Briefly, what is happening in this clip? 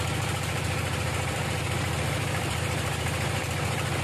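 Band sawmill machinery running steadily: an unbroken low mechanical drone with a few steady tones over it.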